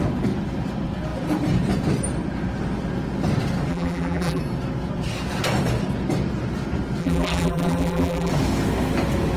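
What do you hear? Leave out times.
Freight train of CSX tie cars loaded with railroad ties rolling along the track: a steady low rumble of wheels on rail, broken by many clanks and knocks from the cars, with brief wheel squeals.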